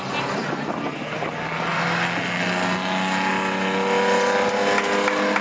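Several dirt-track sedan race cars running hard in a pack, their overlapping engine notes rising in pitch and growing louder from about halfway through as they accelerate along the straight.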